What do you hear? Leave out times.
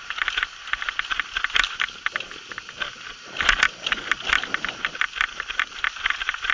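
Downhill mountain bike clattering and rattling over a rocky dirt trail: a rapid, irregular run of knocks and clicks from the bike jolting over stones and roots.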